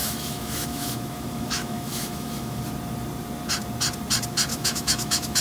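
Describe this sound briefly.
Ohuhu alcohol marker strokes on sketchbook paper: faint, quick scratchy strokes in runs, with short pauses between them.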